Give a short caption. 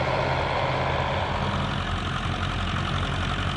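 Vintage grey Ferguson tractor's engine running steadily.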